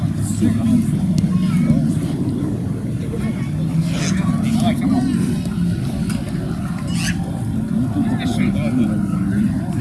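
Indistinct calls and shouts of players on the pitch over a steady low rumble, with a few short sharp sounds in between.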